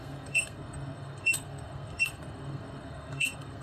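Touchscreen HMI panel giving a short key-press beep each time its on-screen button is tapped, four quick beeps at uneven intervals.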